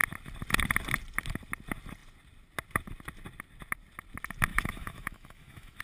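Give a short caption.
Mountain bike riding down a dirt forest trail: tyres rolling over dirt and roots while the bike's chain and frame rattle and clack over bumps, in many sharp knocks with loudness surging and easing as the trail changes.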